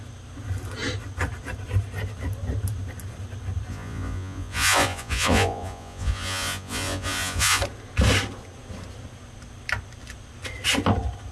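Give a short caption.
Paper and a tissue being handled and rubbed on a cutting mat: faint rustling and rubbing.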